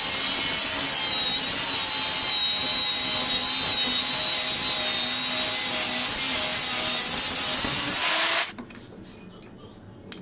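Angle grinder with a cut-off disc cutting through steel angle iron: a loud, steady high whine over a hiss. It stops abruptly near the end.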